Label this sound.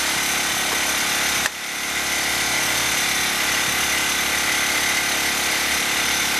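generator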